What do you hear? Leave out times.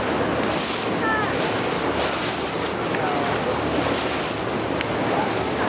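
Steady rush of wind on the microphone and water washing past a moving river cruise boat, with faint voices in the background.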